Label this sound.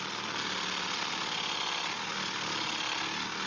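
reciprocating saw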